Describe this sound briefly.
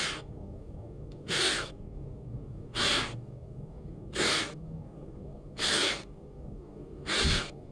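A woman forcefully blowing her breath out through pursed lips as a pranayama breathing exercise.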